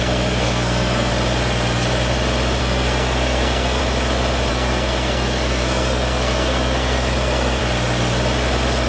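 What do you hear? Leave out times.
Kubota BX23S compact tractor's three-cylinder diesel engine running steadily while its backhoe digs, with a few brief dips in its note.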